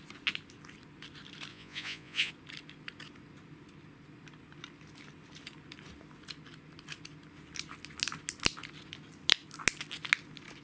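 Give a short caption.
Pembroke Welsh corgi eating from a ceramic bowl: soft chewing and licking with small clicks against the bowl, over a low steady hum.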